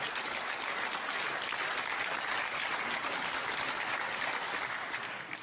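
Audience applauding, steady and loud, then dying away quickly near the end.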